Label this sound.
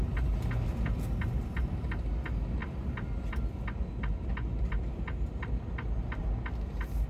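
hazard flasher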